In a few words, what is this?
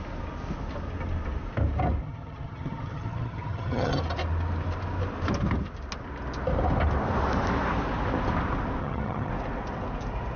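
roof tiles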